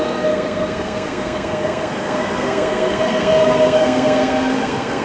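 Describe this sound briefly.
Electric multiple units at a station platform.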